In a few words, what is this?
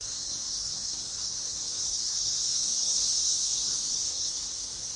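cicada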